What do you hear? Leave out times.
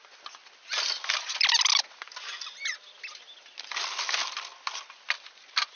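Galvanised steel cattle crush rattling and clanking in irregular bursts as weanling calves shift inside it while being held for dosing, with short high squeaks in between.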